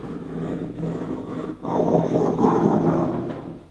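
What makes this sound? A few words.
sheet metal cutting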